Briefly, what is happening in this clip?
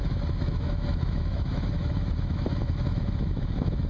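Motorcycle engines running at low speed as a group of sport bikes rolls off.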